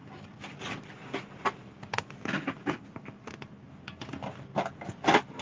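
Items being handled and shifted behind a counter: an irregular run of light clicks, scrapes and rustles, as of boxes and plastic packaging being moved about, with a few sharper knocks about one and a half seconds in and near the end.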